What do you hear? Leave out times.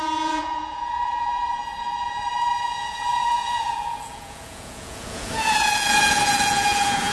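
Express train passing at speed through a station. Its locomotive sounds two long horn blasts.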